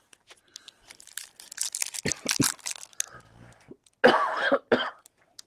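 Baseball card pack wrapper crinkling and tearing as it is opened by hand, a dense run of crackles. About four seconds in, a short cough stands out as the loudest sound.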